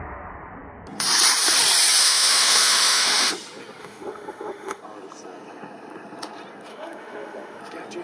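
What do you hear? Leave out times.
Estes C6-3 black-powder model rocket motor firing at liftoff.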